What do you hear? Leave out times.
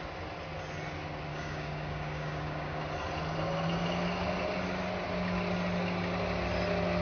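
Diesel-hydraulic shunting locomotive's engine working as it moves a string of tank wagons, its engine note dropping and rising several times as the engine speed changes.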